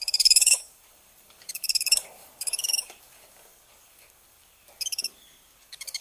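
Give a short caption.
Spider monkeys calling.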